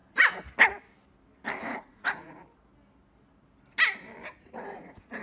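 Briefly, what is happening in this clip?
A young puppy barking in short, sharp yaps, about ten in all and often two in quick succession.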